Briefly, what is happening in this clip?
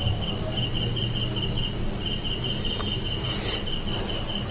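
Crickets trilling steadily in a fast pulsing rhythm.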